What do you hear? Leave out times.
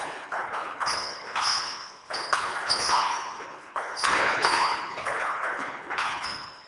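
Table tennis rally.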